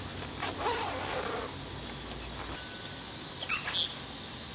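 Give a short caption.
Small wild songbirds calling with short, high chirps, scattered through.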